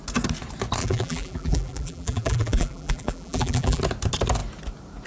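Typing on a computer keyboard: a quick, uneven run of key clicks as a terminal command is entered, with a few keys struck harder, one about halfway through and one near the end.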